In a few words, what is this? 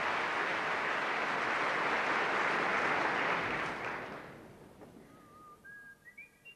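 applause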